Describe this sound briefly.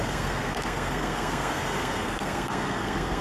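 Steady drone of a Meteor hydrofoil's diesel engines as it cruises past, blended with wind on the microphone and small waves lapping on the shore.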